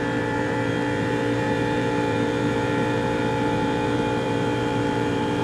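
Water source heat pump running in cooling mode, a steady hum with several held tones. The water valve is throttled, so the unit is running at very high head pressure, close to 400 psi.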